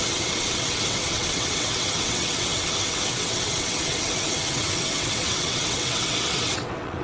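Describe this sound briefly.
Piezo ultrasonic dental scaler handpiece running with its water spray, its tip held against a quail egg's shell.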